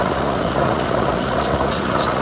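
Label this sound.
background hum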